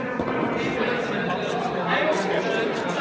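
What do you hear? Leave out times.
Indistinct voices chattering in a large, echoing hall, with a few sharp knocks of a cricket ball.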